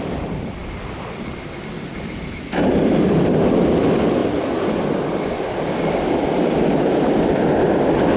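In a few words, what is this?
ocean surf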